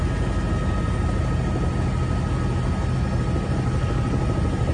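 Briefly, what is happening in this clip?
Cabin noise of a Bell 505 Jet Ranger X helicopter in flight, heard from inside the cockpit. Its single Safran Arrius 2R turboshaft and rotor give a steady low drone under a high turbine whine.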